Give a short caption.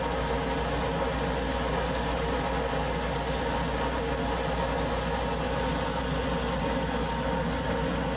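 Steady mechanical hum with several held tones, unchanging.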